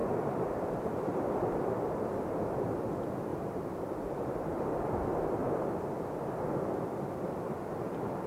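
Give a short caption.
Cumbre Vieja volcano erupting from its lava fountains.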